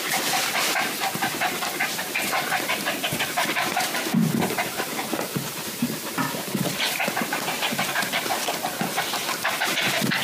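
Dog panting quickly and unevenly during play, with a couple of soft thumps, about four seconds in and again near the end.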